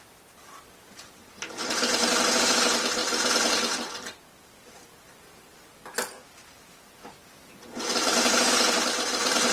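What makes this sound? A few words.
sewing machine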